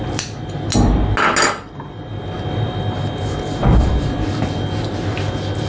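A few sharp clinks of a china plate and metal kitchen utensils being handled and set down on a granite countertop, the loudest about one and a half seconds in, then a soft low thump about four seconds in.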